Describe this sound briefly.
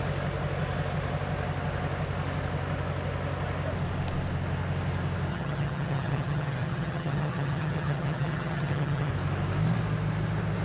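Truck engine idling steadily with a deep, even note.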